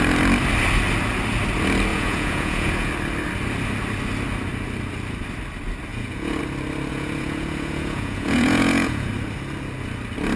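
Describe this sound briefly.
A Honda sport quad's single-cylinder four-stroke engine running on a trail ride, its pitch rising and falling with the throttle and shifts, with rushing wind noise throughout.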